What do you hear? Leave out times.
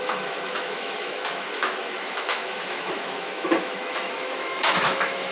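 Kitchen handling noises: scattered clicks and knocks of pots and utensils over a faint steady hum.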